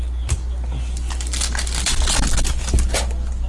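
Trading cards handled and flicked through by hand: sharp card clicks and rustles, thickest a little past the middle, over a steady low hum.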